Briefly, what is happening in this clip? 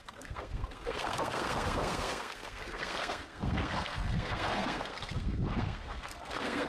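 Water sloshing and splashing in irregular surges as a person wades through a shallow river, with wind buffeting the microphone.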